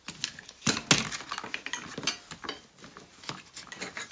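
Irregular clicks and knocks of plastic and metal as a jig built from Quick-Grip bar clamps is handled, the loudest about a second in, with lighter clicks after.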